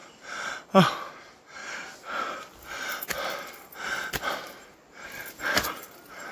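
A man panting hard, quick heavy breaths about two a second, out of breath from a long trail hike, with one short voiced gasp about half a second in. A few sharp clicks.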